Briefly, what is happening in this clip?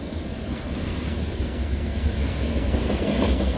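Freight train of tank cars rolling past at close range, a steady low rumble of wheels on rail.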